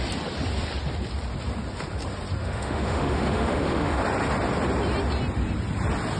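Small shore waves breaking and washing up onto the sand, the surf swelling to its loudest about midway, with wind buffeting the microphone.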